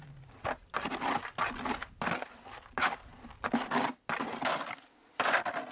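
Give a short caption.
A hand tool scraping and scooping gritty wet sediment in a plastic bucket.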